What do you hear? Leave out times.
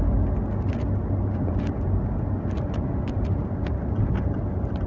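Car driving on a road, heard from inside the cabin.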